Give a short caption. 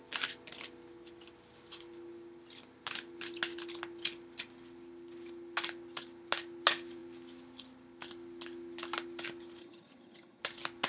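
A deck of oracle cards being shuffled by hand: a long run of quick, irregular card snaps and flicks.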